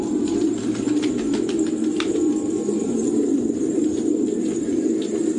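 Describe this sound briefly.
A flock of fancy pigeons cooing together in a steady, continuous chorus.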